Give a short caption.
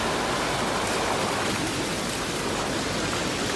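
Bono tidal bore surge rushing through trees and over a riverbank: a steady rush of churning floodwater.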